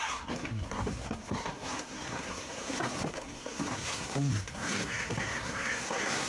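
Goats in a wooden slatted pen: a short bleat at the start and another, lower one about four seconds in, over a run of knocks and rustling as the animals move and feed against the boards.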